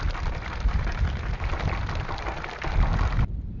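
Audience applauding: dense, steady clapping that stops abruptly about three and a half seconds in.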